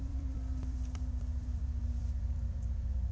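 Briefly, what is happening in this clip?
Approaching CSX freight train heard from a distance: a steady low rumble.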